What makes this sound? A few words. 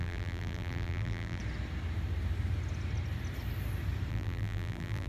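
train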